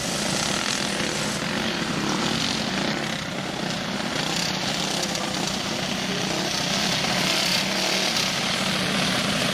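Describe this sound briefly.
Several go-kart engines running together on a dirt track, a steady engine drone with no pauses.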